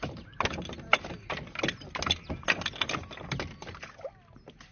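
A freshly caught fish flapping on the wooden planks of a small boat: a rapid, irregular run of knocks and slaps that dies away about four seconds in.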